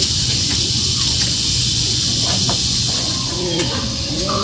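Domestic pigeons in the coop cooing, low rising-and-falling coos twice near the end, over a steady high hiss.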